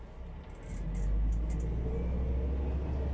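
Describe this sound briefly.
Inside the cab of a biogas-fuelled Scania P280 truck, the engine runs low and quiet at a standstill.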